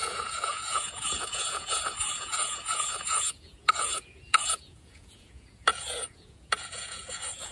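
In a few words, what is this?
sharpening stone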